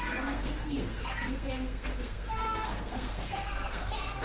dresden, prager str, russian women in an american fast food restaurant
a group of russian women meeting and talking after shopping in an american fast food restaurant
soundmap d: social ambiences/ listen to the people - in & outdoor nearfield recordings
17 June, 12:17